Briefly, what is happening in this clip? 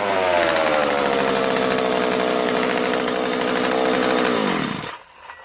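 Vintage 1970s Husqvarna 32, a 32cc two-stroke chainsaw powerhead with no bar or chain, firing up and settling from a fast idle into a steady idle.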